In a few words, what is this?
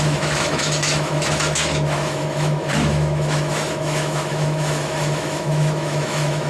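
room noise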